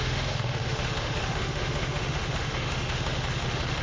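UTB Universal 445 DT 4x4 tractor's diesel engine idling steadily with an even, fast pulse, freshly started.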